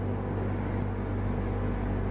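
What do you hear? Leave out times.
A steady low mechanical hum.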